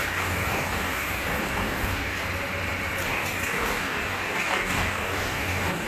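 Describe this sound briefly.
Hydraulic excavator demolishing a concrete building: the diesel engine runs steadily as the bucket breaks and crunches through the upper-storey walls, with scattered knocks and clattering of debris.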